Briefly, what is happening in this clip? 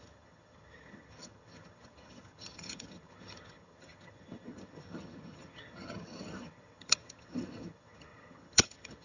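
Hands handling an Apple Pencil 2 cardboard box and peeling off its plastic shrink-wrap by the pull tab: quiet scraping and crinkling.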